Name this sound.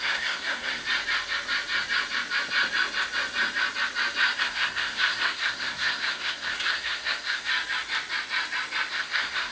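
model steam locomotive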